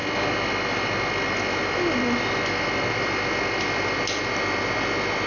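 Steady whir of the LCD freezer machine's refrigeration unit and fan running, with one light click about four seconds in.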